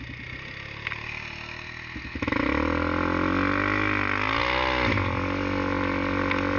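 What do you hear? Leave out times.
ATV engine running and revving along a wet dirt trail, its pitch rising and falling with the throttle.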